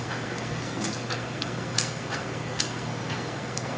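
A few faint, sharp clicks about a second apart as the small parts and antenna leads inside an opened tablet computer are handled, over a steady low hum.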